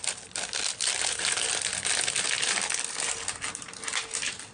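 Clear plastic bag crinkling and rustling as hands rummage in it; the crinkling dies away near the end.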